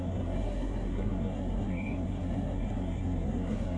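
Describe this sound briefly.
Double-decker bus engine idling steadily while the bus stands at a stop, heard from inside the upper deck as an even low hum.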